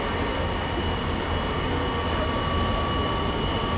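Fire engines' diesel engines and water pumps running steadily to feed charged hoses: a constant drone with a steady high whine over it.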